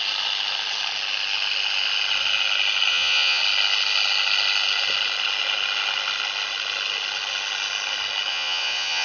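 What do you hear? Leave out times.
Steady mechanical whirring hiss.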